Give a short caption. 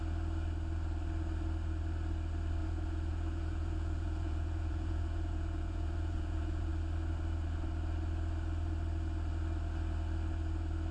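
Piston engine and propeller of a single-engine light aircraft droning steadily in flight, heard inside the cockpit.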